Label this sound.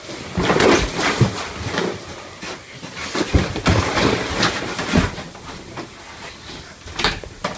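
knocking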